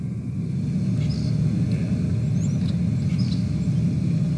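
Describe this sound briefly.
Outdoor ambience.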